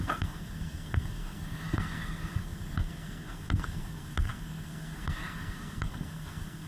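A series of about ten sharp camera shutter clicks, roughly one a second, as photos are taken one after another.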